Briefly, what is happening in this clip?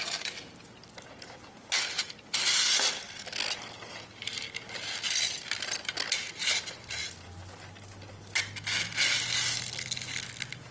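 Small gravel pebbles scraped up by a plastic toy excavator's bucket and poured into toy dump trucks.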